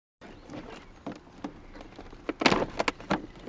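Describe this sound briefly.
Cardboard box and plastic packaging being opened and handled: scattered rustles, crinkles and light taps.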